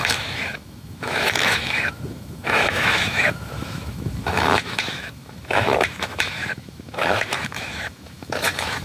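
Knife cutting raw potato into cubes on a chopping board: about seven short bursts of crunching cuts, a second or so apart, most ending in a sharp knock of the blade on the board.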